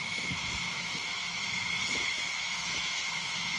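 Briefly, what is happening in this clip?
Thunderbirds F-16 Fighting Falcon jet engines running steadily, a continuous rush of noise carrying a high whine.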